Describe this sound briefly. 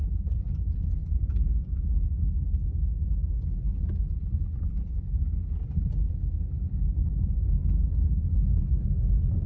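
Low, steady rumble of a car driving over rough unpaved roads, heard inside the cabin.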